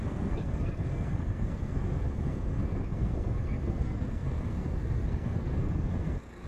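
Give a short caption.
Wind buffeting the microphone and road and engine noise from a moving vehicle, a loud steady rush.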